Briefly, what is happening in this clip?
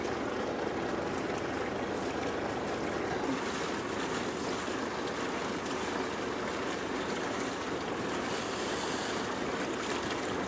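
Steady wash of harbour water lapping and sloshing.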